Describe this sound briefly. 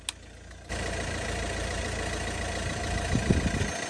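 A car's tyre rolling over plastic toys: plastic cracking and crunching in several short spells.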